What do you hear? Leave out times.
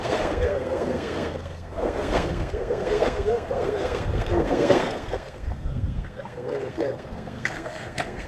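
A person wading through a knee-deep creek, the water sloshing and splashing around their legs with each step.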